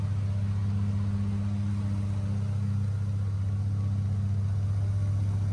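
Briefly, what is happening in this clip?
Lawn mower engine running steadily at a constant speed, with an even hum and no change in pitch.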